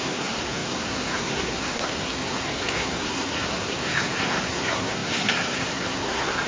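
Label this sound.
bear footsteps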